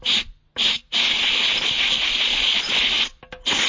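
Compressed-air blow gun hissing as it blasts carb cleaner and dirt out of a Briggs & Stratton lawnmower carburettor: three short bursts, one long blast of about two seconds, then two more short bursts near the end.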